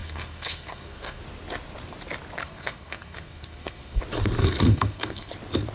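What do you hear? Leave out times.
Close-up crunching and chewing of a raw choy sum stem: a string of sharp, crisp crunches.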